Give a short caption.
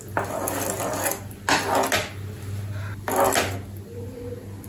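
Steel ladle stirring thick spinach soup in a steel pan, with several sharp clinks of the ladle against the pan between softer scraping and sloshing. A low steady hum runs underneath.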